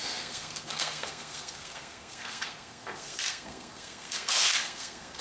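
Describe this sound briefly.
Hand-forged 52100 steel knife slicing paper in several short strokes.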